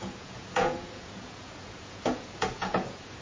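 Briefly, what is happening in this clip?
A glass pane being laid into a wooden picture frame and pressed into place by hand: about a dozen light knocks and clicks at irregular intervals.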